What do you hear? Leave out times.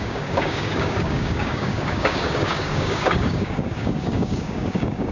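Passenger coaches of a steam-hauled train running along the track.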